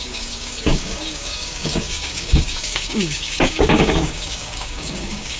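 Food frying in oil in a steel wok, a steady sizzle, with a few sharp knocks of a utensil against the pan, the loudest about two and a half seconds in.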